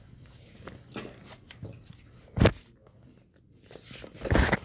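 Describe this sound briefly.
A leather girth being handled and fastened under a horse's belly: leather rustling, metal rings and buckles clinking, and footsteps.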